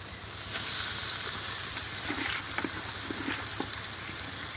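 Chopped squirrel meat frying in a wok of oil and spice paste: a steady sizzle that gets louder about half a second in, with scattered crackles and pops.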